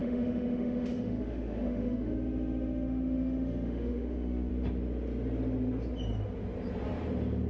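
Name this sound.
car engine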